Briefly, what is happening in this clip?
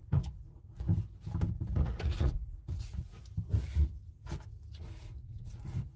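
Rubber flexible pipe couplings with stainless hose clamps being handled, knocked and rubbed against a drain pipe fitting as they are tried for fit: irregular clunks and scrapes.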